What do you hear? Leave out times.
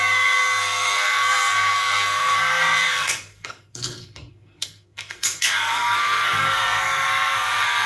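Electric hair clippers buzzing steadily as they trim a beard.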